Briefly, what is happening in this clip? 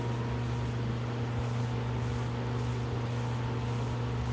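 Steady low electrical hum with an even hiss behind it, unchanging throughout.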